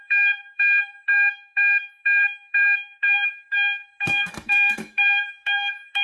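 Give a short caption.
Fire alarm horns sounding in march time.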